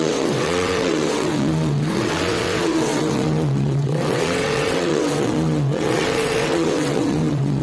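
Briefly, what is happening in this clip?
Yamaha Jupiter Z1 single-cylinder four-stroke engine running bare on a test stand with an open bellmouth intake, blipped by hand at the throttle body over and over.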